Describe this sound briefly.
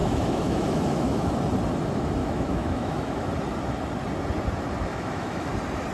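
Ocean surf breaking and washing up a sandy beach.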